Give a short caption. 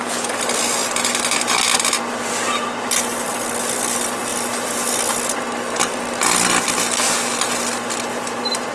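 Two microwave ovens running with a steady hum while strings of Christmas lights inside them arc, giving irregular crackling and sharp snaps.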